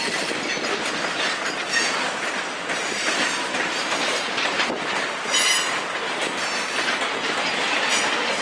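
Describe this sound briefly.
Canadian Pacific grain train's covered hopper cars rolling past, wheels clacking steadily over the rail joints. Brief high-pitched wheel squeals come several times.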